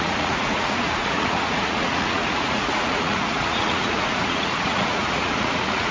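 A stream of water rushing steadily, an even hiss.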